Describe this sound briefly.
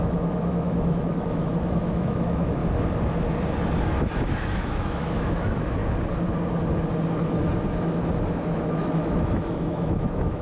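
Small engine of a green CNG auto-rickshaw running steadily under way, heard from inside the open cab with road and wind noise.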